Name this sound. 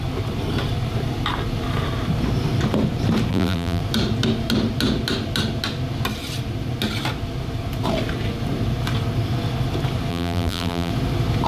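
ladle and wok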